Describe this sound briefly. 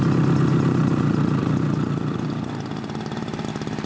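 Radio-controlled model Corsair's engine being hand-started: several short bursts as it fires briefly.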